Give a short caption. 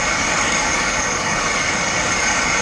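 MAP gas torch flame hissing steadily as it heats a boat's propeller hub to loosen the stuck propeller from its shaft.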